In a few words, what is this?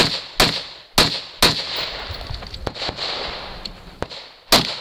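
gunshot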